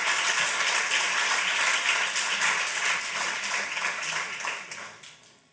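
Audience applause: dense clapping that dies away near the end.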